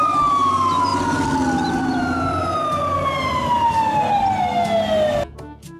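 Fire truck sirens: a wail sliding slowly down in pitch over about five seconds, with a second siren rising and holding steady under it, cut off suddenly near the end.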